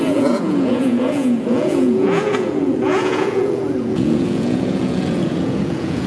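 Several motorcycle engines running at low speed in a slow-moving pack, their pitches wavering up and down with the throttle. About one and a half to two and a half seconds in, bikes rev up in quick rising blips.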